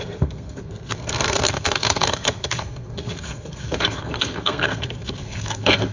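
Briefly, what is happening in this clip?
Tarot cards being handled and shuffled: scattered light clicks and taps.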